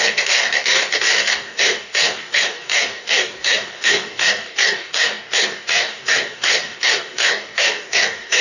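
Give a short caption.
Thirty-two mechanical pendulum metronomes ticking together on a shared movable board.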